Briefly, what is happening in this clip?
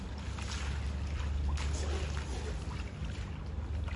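Wind buffeting the microphone in a steady low rumble, over bare feet splashing and wading through shallow floodwater, with a few sharper splashes.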